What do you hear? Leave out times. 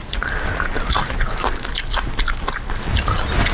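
Shells of cooked mantis shrimp cracking and snapping as they are peeled by hand, in quick irregular clicks, mixed with chewing. A steady low hum runs underneath.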